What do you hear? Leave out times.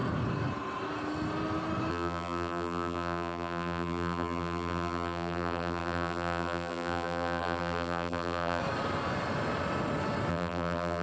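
Sur-Ron electric dirt bike's motor and drivetrain whining while riding, the whine's pitch following road speed.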